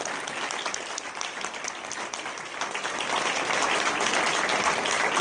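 Audience applauding: many hands clapping densely, growing a little louder about halfway through.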